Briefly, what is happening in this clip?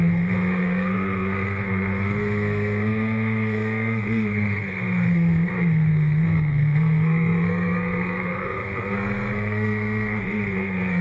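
Renault Clio R3 rally car's four-cylinder engine heard from inside the cockpit under load.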